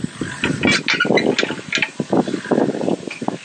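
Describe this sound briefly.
Steel parts of a homemade bar bender knocking and clinking as the bending arm and a pipe lever are fitted over its steel pin: a run of irregular metallic clicks and clanks.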